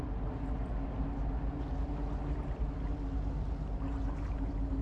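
Steady drone of a cruise ship's engines and machinery, an even low hum that holds without change.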